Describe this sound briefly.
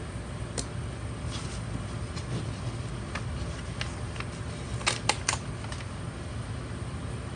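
Scattered light taps and clicks of washi tape strips being laid and pressed onto a spiral planner's paper page, over a steady low hum.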